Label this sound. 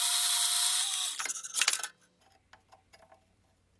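bandsaw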